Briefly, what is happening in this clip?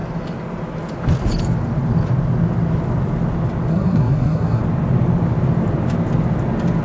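Cabin sound of a Mazda Demio XD's 1.5-litre four-cylinder turbodiesel driving along: a steady low engine drone mixed with road noise. Scattered light clicks and rattles come from inside the car.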